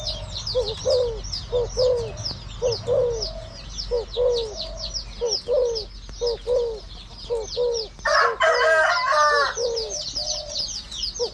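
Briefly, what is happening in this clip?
Spotted doves cooing.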